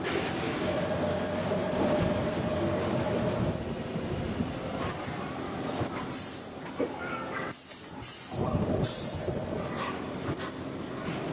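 Motorcycle tyre-building drum machine running with a steady mechanical clatter and a brief tone near the start, and three short hisses in the second half.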